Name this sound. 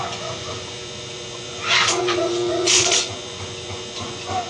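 welding machine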